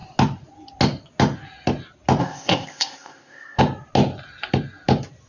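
Hammer tapping a new oil seal into the rotary bearing housing of a VST Shakti 130 DI power tiller, striking through an old oil seal used as a drift: about a dozen sharp knocks, two to three a second, with a short pause about two and a half seconds in.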